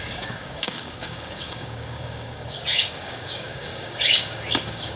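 A sharp click of metal parts or tools being handled about a second in, then a fainter tap near the end, with a few faint high chirps in between.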